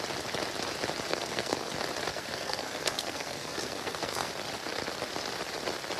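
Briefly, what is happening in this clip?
Rain falling steadily on a DD Hammocks Ultralight tarp overhead.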